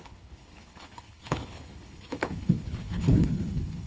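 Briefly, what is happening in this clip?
A steel trailer wheel with a new tire being rolled over gravel and lifted onto the hub's lug studs: scattered clicks, scrapes and metal knocks, with a few heavier thumps of the wheel against the hub late on.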